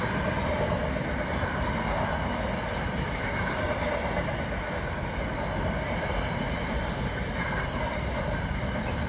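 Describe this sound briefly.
Container wagons of a Pacific National intermodal freight train rolling past at speed: a loud, steady noise of steel wheels running on the rails.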